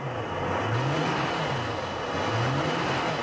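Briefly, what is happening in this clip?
A Volvo Penta V8 gasoline marine engine running out of the water on a flushing hose.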